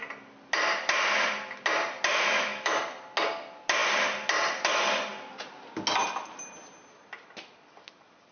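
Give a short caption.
Sharp, ringing metal-on-metal hammer blows on a driver set in a tight brake-rotor retaining screw, struck repeatedly to shock the screw loose. There are about a dozen blows, often in quick pairs.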